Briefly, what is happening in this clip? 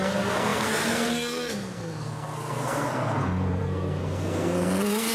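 Several modified cars driving past one after another, their engines revving up and dropping back through gear changes, with sudden changes from one car's sound to the next.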